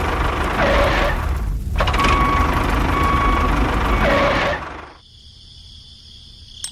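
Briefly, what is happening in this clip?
Tractor engine running steadily.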